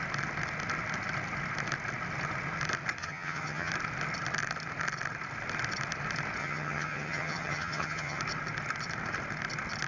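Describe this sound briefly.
The small front-mounted clip-on engine of an ABG (Velo) VAP moped running steadily while the moped is ridden along.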